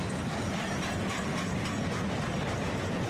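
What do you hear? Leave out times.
Freight train of gondola cars rolling past, a steady rumble with wheels clattering over the rail joints.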